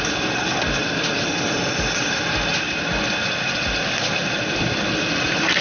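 Steady rumbling hiss of the burner under a large aluminium pot of vegetables and seafood frying. Near the end a wooden spoon starts scraping and stirring in the pot.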